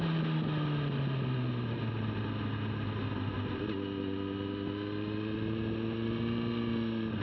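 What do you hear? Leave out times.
Motorcycle engine at track speed heard from on board, its pitch falling as the bike slows for corners and rising again under acceleration, several times over.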